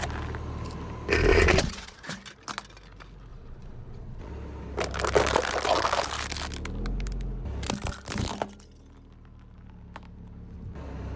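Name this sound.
car tyre crushing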